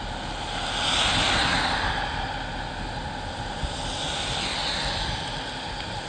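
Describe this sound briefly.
Road traffic passing on a wet road.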